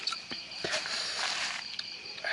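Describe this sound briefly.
Steady chirring of night insects, with scattered sharp clicks and short noisy bursts from grilled fish being picked apart by hand and eaten.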